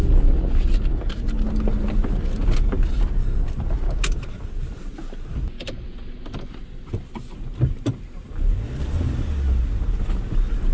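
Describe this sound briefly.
A Suzuki Jimny's 1.3-litre inline-four engine running at low speed on a rough dirt track, heard from inside the cabin.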